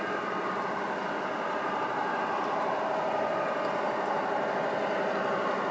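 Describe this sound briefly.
Large-scale (1:22.5) model trains running on an exhibition layout, with a steady mechanical noise.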